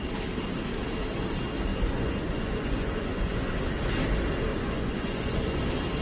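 Steady low rumble of airport background noise inside a glass-walled terminal corridor, with a faint steady hum running through it.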